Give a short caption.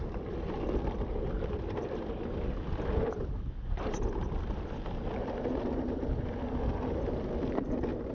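Wind buffeting an action camera's microphone as a mountain bike descends a dirt trail at speed, with tyre rumble and scattered knocks and rattles from the bike over the rough ground.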